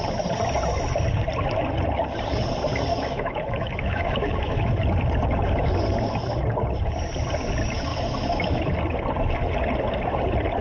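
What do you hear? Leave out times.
Scuba regulators underwater.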